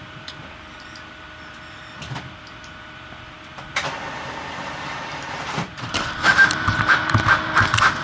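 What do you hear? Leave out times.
A desktop printer printing a page.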